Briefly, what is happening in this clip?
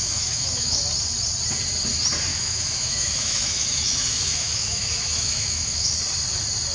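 Steady high-pitched chorus of insects.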